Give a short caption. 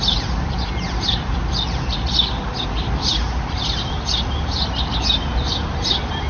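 Eurasian tree sparrow nestlings giving begging calls from a nest box.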